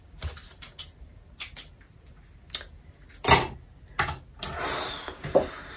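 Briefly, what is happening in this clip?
Irregular light clicks and taps of small hair-styling tools and products being handled.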